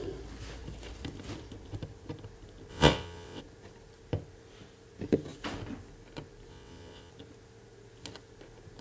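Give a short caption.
Small, scattered metal clicks and scrapes as steel rail joiners are slid along model railway track rails onto a diamond crossing.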